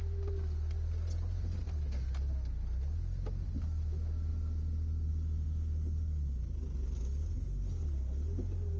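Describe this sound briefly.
Jeep engine running low and steady at crawling speed over a rough dirt trail, heard from inside the cab, with scattered knocks and rattles from the body and suspension.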